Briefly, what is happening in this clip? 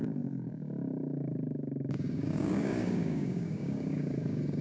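Kawasaki Z125 Pro's small single-cylinder engine revved through an iStunt aftermarket exhaust, with about four blips of the throttle rising and falling in pitch over a steady running note.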